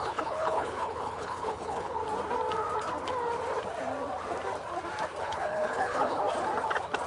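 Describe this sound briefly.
A caged flock of four-month-old brown layer pullets clucking and calling over one another in steady chatter.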